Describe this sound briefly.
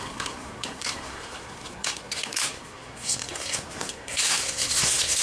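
Scissors cutting through stiff brown pattern paper, with scattered sharp snips.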